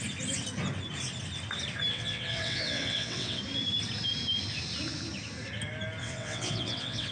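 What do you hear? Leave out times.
Several birds chirping and calling, with many short high chirps and a few lower rising-and-falling calls.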